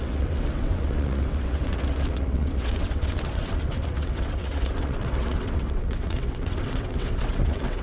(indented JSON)
{
  "title": "wermelskirchen: zur mühle - the city, the country & me: car drive in the rain",
  "date": "2011-06-18 14:14:00",
  "description": "heavy rain showers, car drive in the rain\nthe city, the country & me: june 18, 2011",
  "latitude": "51.15",
  "longitude": "7.19",
  "altitude": "175",
  "timezone": "Europe/Berlin"
}